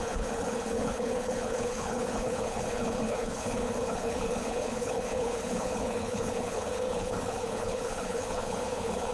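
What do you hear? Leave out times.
Toilet tank refilling after a flush.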